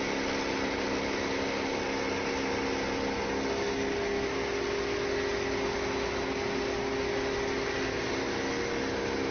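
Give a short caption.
Electric pressure washer running steadily: a motor-and-pump hum with the hiss of the water jet spraying onto a concrete slab.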